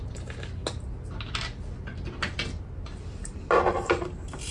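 Small sharp clicks and taps of diamond-painting tweezers being handled and tried out, scattered irregularly, with a louder short clatter about four seconds in.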